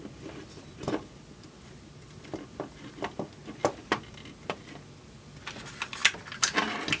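Scattered small clicks and taps of hands handling electrical wires and small wiring parts at a metal junction box. The taps come more thickly near the end.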